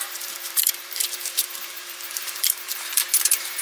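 Metal wrench clicking against the power steering pump's high-pressure line fitting as it is worked loose: a few faint, sharp clicks, several close together near the end.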